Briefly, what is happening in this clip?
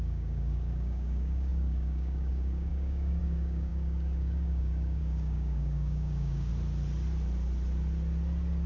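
Polaris RZR XP Turbo S side-by-side's turbocharged twin-cylinder engine running under light throttle at low speed, heard from inside the cab as a steady drone whose pitch rises and falls slightly with the throttle.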